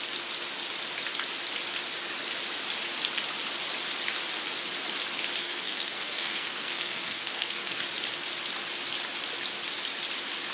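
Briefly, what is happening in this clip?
Steady heavy rain falling on a yard and patio, with nearby drops ticking sharply now and then.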